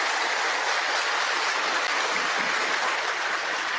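A large seated crowd of members applauding, a steady even clatter of many hands clapping that holds without a break.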